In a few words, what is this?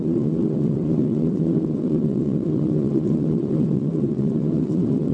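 jet engine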